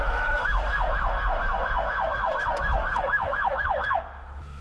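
Ford Crown Victoria Police Interceptor's siren sounding, heard from inside the car. It starts on a steady tone, switches about half a second in to a fast yelp of about five pitch sweeps a second, and cuts off about four seconds in, over the low rumble of the car.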